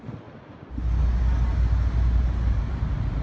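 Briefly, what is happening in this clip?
Outdoor urban background noise.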